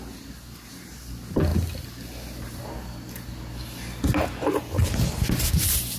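Handling noise: a single knock about one and a half seconds in, then an irregular run of light knocks, clicks and rustles that grows busier near the end.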